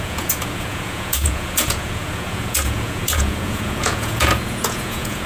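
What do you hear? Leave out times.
Kitchen knife chopping and cracking raw crabs on a plastic cutting board: about ten irregular sharp knocks, several with a dull thud under them.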